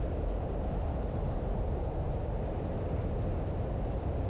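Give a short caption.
A car driving at steady speed.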